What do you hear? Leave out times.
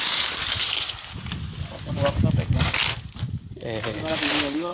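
Dry vegetation rustling and crunching as someone walks through a plot littered with dead palm fronds and leaves.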